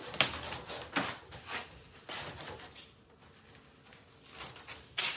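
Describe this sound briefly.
Radiant tubing and a wire-fence mesh cylinder being handled as the tubing is wrapped around the mesh: irregular rattles, scrapes and light knocks of wire and plastic.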